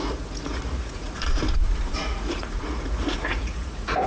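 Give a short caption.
Close-miked chewing and crunchy biting of breaded fried fast food, with many small wet mouth clicks.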